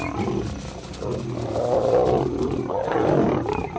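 Lions snarling and growling in a fight between lionesses and a male. The loudest snarls swell about two seconds in and again just after three seconds.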